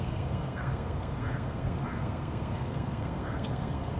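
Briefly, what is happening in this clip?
Wild birds calling and singing, with several runs of quick, repeated downward-sweeping whistled notes and a few short trills, over a steady low rumble.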